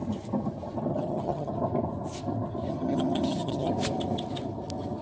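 Recorded thunderstorm sound played loudly through a loudspeaker, a steady heavy noise used to get puppies used to loud sounds. A few sharp clicks come about halfway through.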